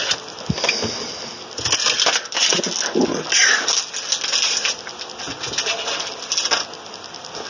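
Intermittent crinkling and rustling of a foil trading-card pack wrapper and cards being handled, with a few light taps.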